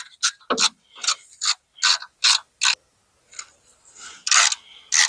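Ratchet wrench with a 3/8-inch hex bit socket clicking in short strokes, about eight in a row at roughly two and a half a second, backing out a brake caliper mounting bolt. The clicking pauses briefly with a faint rubbing sound, and two more short strokes follow near the end.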